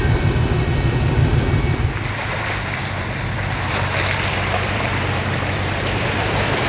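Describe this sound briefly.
1975 Toyota Land Cruiser's engine running steadily at low speed as it crawls over rocks.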